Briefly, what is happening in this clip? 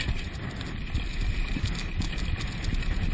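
Downhill mountain bike descending a rough dirt trail, heard from a camera worn by the rider. Wind buffets the microphone over a steady rumble of tyres and suspension on the ground, with scattered rattles and knocks from the bike.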